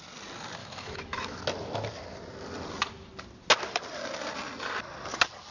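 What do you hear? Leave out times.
Skateboard wheels rolling over concrete and pavement, with repeated sharp clacks of the board popping and landing.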